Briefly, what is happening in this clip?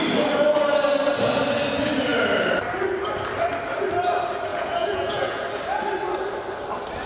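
Live basketball game sound in an echoing gymnasium: a ball dribbling on the hardwood court, with shouting from players and the crowd.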